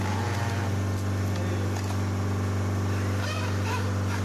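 Ultra-low-temperature LCD freezer separator's refrigeration unit running with a steady low hum, while frozen TV screen layers are being separated on its table. A few faint knocks come from handling the panel near the end.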